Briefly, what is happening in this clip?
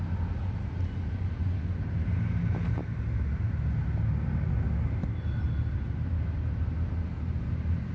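A steady low engine rumble, like a motor vehicle running.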